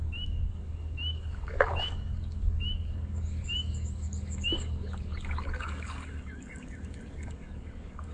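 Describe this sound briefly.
A canoe being paddled on calm water: soft paddle strokes and drips, with a few knocks of wood on the hull. Birds call over it.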